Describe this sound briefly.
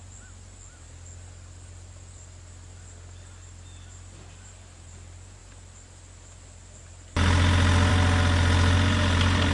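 Mini excavator's diesel engine running loud as it digs the trench for the wood boiler lines.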